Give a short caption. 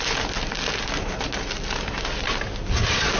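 Crushed yellow gym chalk pebbles and powder squeezed and rubbed between bare hands: a continuous soft crunching and crackling, with a few sharper crunches here and there.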